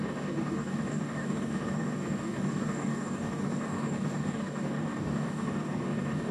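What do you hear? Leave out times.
Metal lathe running steadily, turning down the weld build-up on an electric motor shaft with a cutting tool; a continuous machine hum with a thin high whine from the cut.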